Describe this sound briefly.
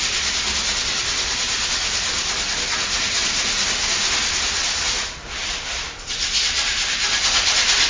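60-grit abrasive sanding a Land Rover bonnet panel.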